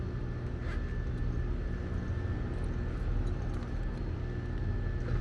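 A 2-ton scroll-compressor air-conditioner condensing unit running with a steady hum and a thin high whine. Two sharp small clicks come over it, about a second in and near the end, as clip-on temperature probes are handled.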